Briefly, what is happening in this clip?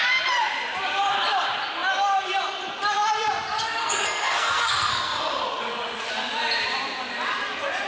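Many young people's voices shouting and chattering at once, echoing in a large sports hall, with balls bouncing and thudding on the wooden floor.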